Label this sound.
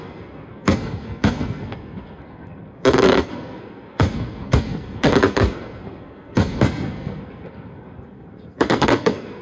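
fireworks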